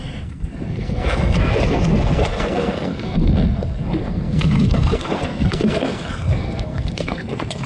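Knocks, clicks and rustles of fishing tackle being handled in a small boat, over a noisy mix of wind and water, louder for a few seconds around the middle.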